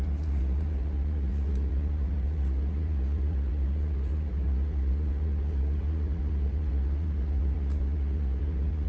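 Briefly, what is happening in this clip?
A steady low mechanical hum, with a few fixed tones above a deep rumble, holding an even level throughout.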